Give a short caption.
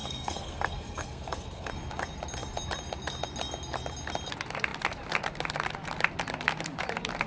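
Scattered hand clapping from a loose crowd of people outdoors, over a steady low hum.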